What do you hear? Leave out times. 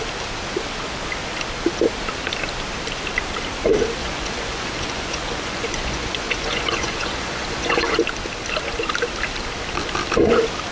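Underwater sound picked up by a snorkeler's camera.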